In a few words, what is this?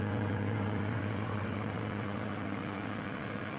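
diesel generator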